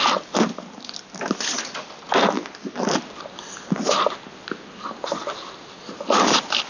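Irregular rustling, shuffling and knocking as clothes and belongings are handled and packed, with two louder bursts about two seconds in and near the end.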